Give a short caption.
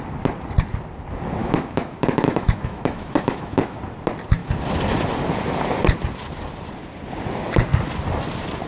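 Aerial fireworks display: sharp bangs from shell bursts, many coming in quick clusters of several reports, with a lower rumbling haze between them.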